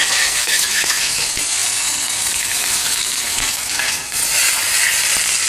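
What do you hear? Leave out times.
A thick veal chop searing in hot oil in a stainless steel sauté pan.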